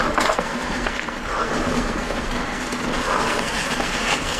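Electric mountain bike riding a trail covered in dry leaves over loose sandy gravel: even tyre and trail noise with a few clicks and rattles in the first half second, and a faint steady hum from the e-bike motor.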